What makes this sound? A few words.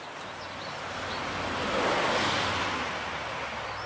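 ambient noise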